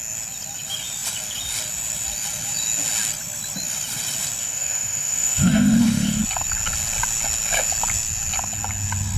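A lion gives one short, low growl lasting about a second, a little past halfway through.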